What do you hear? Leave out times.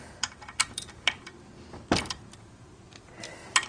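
Ratchet with a hex bit tightening the oil pump mounting screws on an ironhead Sportster engine case: irregular sharp metallic clicks and clinks as the screws are torqued down.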